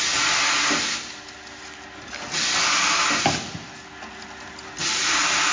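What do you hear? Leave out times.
LONGSN LSN-RC6 automatic bottle-neck trimming machine cycling on plastic bottles.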